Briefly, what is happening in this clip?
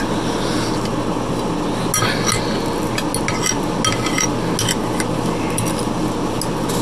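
Metal fork clinking and scraping against a ceramic plate while eating.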